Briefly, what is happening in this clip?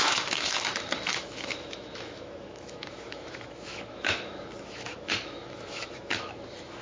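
Trading cards being handled on a table, with scattered light clicks and taps.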